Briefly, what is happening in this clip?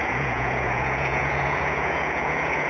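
Steady rain falling on the nest and branches, an even hiss with a faint low hum underneath.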